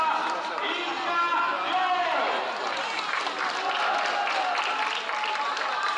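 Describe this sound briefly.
People's voices talking throughout, several at once, with no other sound standing out.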